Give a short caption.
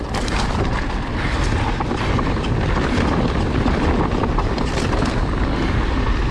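Full-suspension mountain bike descending a rough dirt trail: a continuous noise of tyres rolling over dirt, rocks and leaf litter, broken by frequent knocks and clatters from the bike as the suspension takes the bumps.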